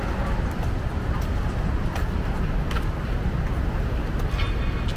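Steady low rumble of downtown street ambience with distant traffic, and a few light ticks of footsteps on the sidewalk.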